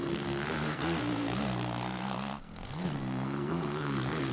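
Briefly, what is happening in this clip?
Honda CRF450 motocross bike's single-cylinder four-stroke engine at full throttle, revving up and dropping off again and again as it is ridden through jumps and corners.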